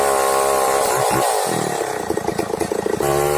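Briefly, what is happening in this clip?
Large two-stroke chainsaw with a long bar cutting into a thick tree trunk at full throttle, its pitch wavering as the chain bogs under load.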